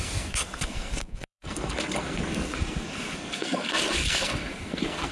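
A few light knocks and handling noise in a small aluminium boat, then a short splash in the water beside the boat about four seconds in.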